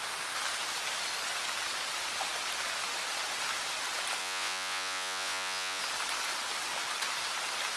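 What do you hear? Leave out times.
Light rain falling steadily on a Monstera leaf: a dense, even hiss of many small drops.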